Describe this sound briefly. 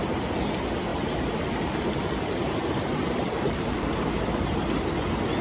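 River water flowing steadily into a pool, a constant even rush of stream or small-waterfall noise.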